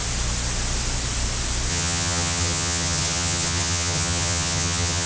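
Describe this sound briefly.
Steady hiss with a low, even hum underneath, unchanging throughout: the noise floor of an old analogue videotape's audio track.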